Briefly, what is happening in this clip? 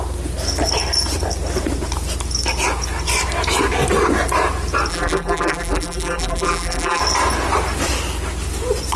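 A Siberian husky and a cat play-fighting: scuffling and scattered soft knocks.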